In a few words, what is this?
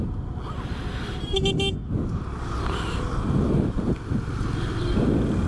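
motorcycle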